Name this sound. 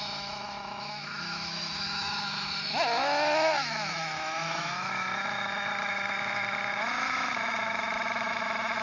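RC car engine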